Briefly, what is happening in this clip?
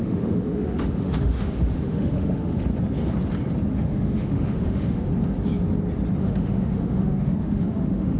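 Steady low rumble in the cabin of an Airbus A319-111 slowing on the runway after landing and turning off onto the taxiway: its CFM56 engines running and the landing gear rolling over the pavement.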